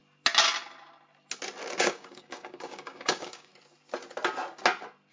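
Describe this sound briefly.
A metal card tin and its clear plastic blister insert being handled and pulled apart.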